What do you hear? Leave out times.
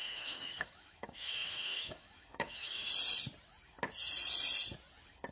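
Floor-standing hand pump being worked steadily to inflate a balloon.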